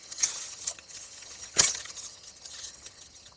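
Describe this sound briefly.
Dry leaf litter crackling and rustling as gloved hands and a knife dig a mushroom out of the forest floor.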